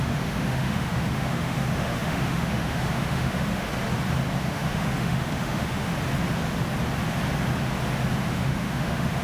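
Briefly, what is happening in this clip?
Steady, loud roar of a glassblowing hot shop: the furnaces' burners and the large fans running without a break.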